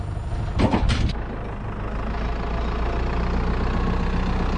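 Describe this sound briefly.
Tractor engine running steadily.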